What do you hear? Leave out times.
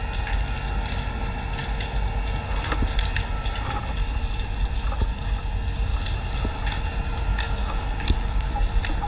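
Underwater ambience picked up through a camera's waterproof housing: a steady crackle of many small, scattered clicks over a low rumble.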